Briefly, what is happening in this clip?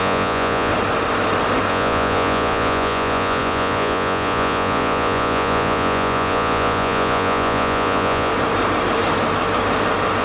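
Steady drone of diesel train engines with a constant hum.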